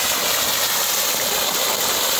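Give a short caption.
Strong jet of water gushing from a white PVC pipe outlet and splashing onto wet ground.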